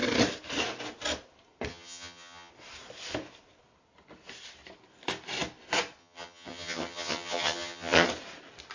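Box cutter slicing through the packing tape on a cardboard shipping box in a series of short scraping strokes, with the cardboard flaps being pulled open.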